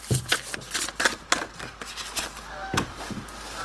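Tarot deck being shuffled by hand: a quick, irregular run of card slaps and clicks.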